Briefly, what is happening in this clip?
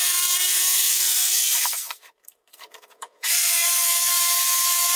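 Corded jigsaw cutting through a softwood 2x4, its motor whine steady under the blade's rasping, in two runs.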